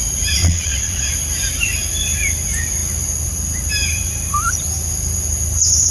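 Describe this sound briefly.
Steady high-pitched drone of an insect chorus.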